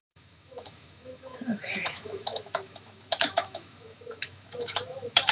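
Typing on a computer keyboard: faint, irregular key clicks, some in quick pairs.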